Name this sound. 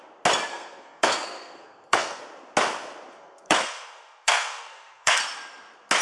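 pistol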